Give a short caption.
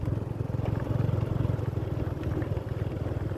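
Wind buffeting the camera microphone: a steady, gusty low rumble.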